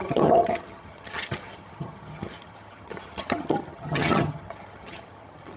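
Lengths of sawn timber set down and shuffled into place on a concrete surface: hollow wooden knocks and clatters, one cluster about half a second in and another around three and a half seconds in.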